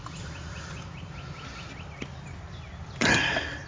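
Cap being pulled off a brake master cylinder's plastic fluid reservoir, with a short, loud handling noise about three seconds in after a small click. A bird chirps quickly and evenly in the background over a low steady hum.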